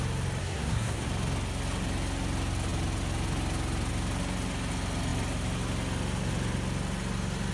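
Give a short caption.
Engine of an all-terrain vehicle on low-pressure tyres running steadily under load as it drives, heard from on board.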